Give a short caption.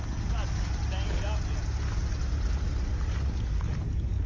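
1964 GMC pickup with its 305 V6 driving on a gravel road: steady engine and tyre noise under a heavy low rumble.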